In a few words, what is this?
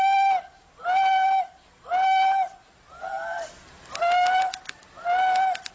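woman crying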